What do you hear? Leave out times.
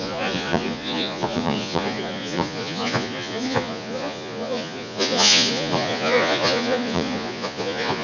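Basketball bouncing on an outdoor court amid steady background voices and chatter, with scattered impacts throughout.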